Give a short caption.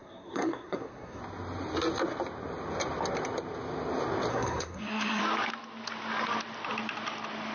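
Hands working on plastic engine-bay parts: scattered light clicks, knocks and rattles.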